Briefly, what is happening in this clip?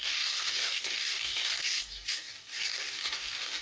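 Paper parcel being unwrapped by hand: stiff wrapping paper crinkling and tearing.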